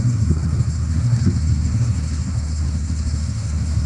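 Steady chorus of insects chirring, over a low steady hum.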